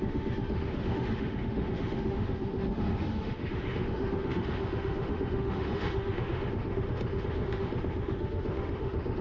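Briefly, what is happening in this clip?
Boat engine running steadily at a constant speed with an even throb.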